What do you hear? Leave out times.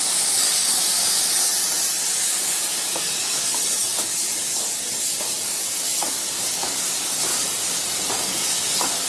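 GWR Manor-class steam locomotive hissing steam.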